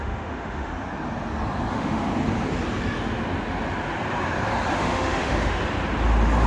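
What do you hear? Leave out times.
Road traffic: cars passing along a narrow town street, swelling and fading as each goes by.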